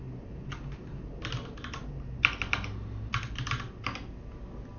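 Typing on a computer keyboard: several short runs of quick keystrokes, with a few pauses between them.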